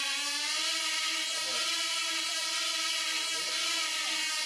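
Tiny Cox Tee Dee .020 two-stroke glow engines running flat out on racing model planes: one high, steady whine that wavers slightly in pitch, with other engines' tones sliding up and down as they pass.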